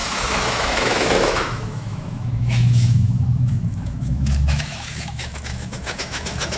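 Electric drill boring a small hole through a motorcycle's plastic tail section. After a rushing noise, the motor runs with a steady low hum. Over the last couple of seconds it turns to a rapid, even rasping pulse, about six a second.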